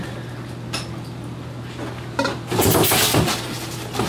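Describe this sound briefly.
Paramotor parts and packaging being handled during unboxing and assembly: irregular metallic clinks, knocks and rattles.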